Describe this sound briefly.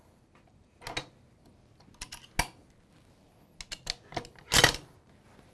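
Steel parts of an M2 .50-cal heavy machine gun clicking and clacking as the gun is reassembled.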